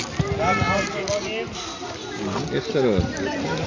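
Voices calling out across an outdoor football pitch: children's high-pitched shouts to one another as they play, with no single voice close by.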